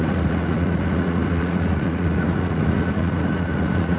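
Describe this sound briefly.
Steady engine-like mechanical drone with a low hum, like machinery idling.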